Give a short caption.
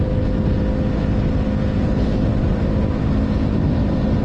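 KTM Duke 200's single-cylinder engine running at a steady cruising speed, its note holding constant, under a steady rush of wind noise.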